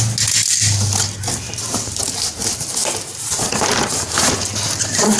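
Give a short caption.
Yellow utility knife slicing packing tape and cardboard on a shipping box, with irregular scraping, tearing and crinkling as the box is cut and pulled open.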